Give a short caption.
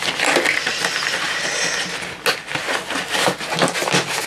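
A thin disposable glove being pulled on over a hand: irregular rubbery crinkling and small snaps.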